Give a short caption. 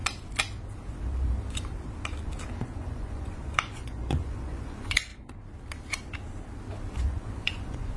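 A flat metal blade slicing and shaving thin curls off a glitter lipstick, giving irregular crisp clicks and scrapes over a low steady hum.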